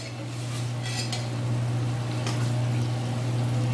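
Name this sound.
spoon in wok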